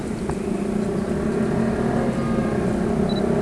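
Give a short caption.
Steady low hum of a motor vehicle engine running in city street traffic, with a few faint clicks.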